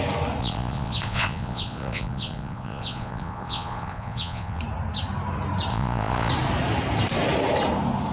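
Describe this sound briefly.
Scattered light metal clicks and taps as valve springs, keepers and a pick are handled on a cast-iron diesel cylinder head, over a steady low hum.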